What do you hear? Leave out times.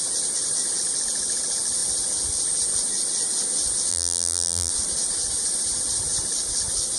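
Chorus of insects in the bush: a steady, shrill, high-pitched chirring with a fast, even pulse that never lets up.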